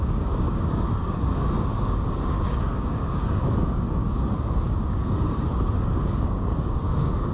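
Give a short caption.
Steady rush of airflow over the microphone of a hang glider's camera in flight, loud and unbroken, with a steady higher band of tone running through it.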